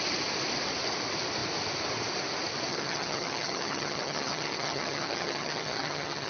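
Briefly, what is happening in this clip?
Mountain trout stream rushing over a small waterfall and rapids: a steady, dense water noise.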